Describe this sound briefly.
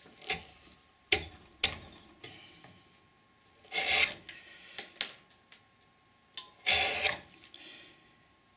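Hand-pushed wood-carving gouge paring shavings off the top of a wooden block to smooth it level.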